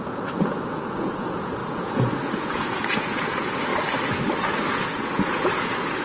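Steady rush of a small forest stream, with a few short splashes and knocks from footsteps wading through the water.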